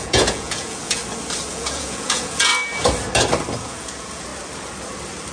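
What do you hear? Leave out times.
Steel ladle and spatula scraping and clanking against a large iron wok as rice is stir-fried over a gas flame, with sizzling underneath.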